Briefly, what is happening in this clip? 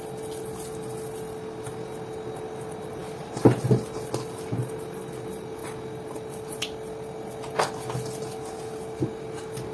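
Hands working moist tapioca cake dough out of a stainless steel bowl onto an aluminium baking pan, with scattered knocks of the metal bowl and pan.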